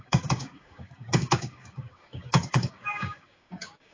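Computer keyboard typing: short runs of three or four keystrokes about once a second, as lines of text are indented.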